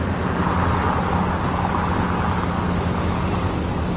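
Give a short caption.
EMD GP16 diesel locomotive approaching slowly at the head of a freight train.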